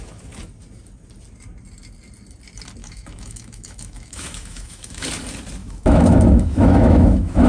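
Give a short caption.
Hand-pumped clay bellows blowing air into a charcoal forge in rhythmic strokes.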